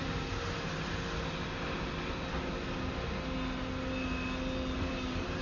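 Volvo 235EL excavator running steadily as it works. A low hum from the machine drops away just after the start and comes back about three and a half seconds in.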